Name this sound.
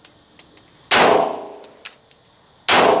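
pistol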